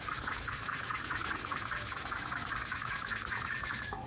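Acrylic paint marker's hard replacement nib rubbing back and forth on notebook paper: faint, quick, even scribbling strokes. The marker is being worked to get its ink flowing, because it has been laying down almost colourless ink.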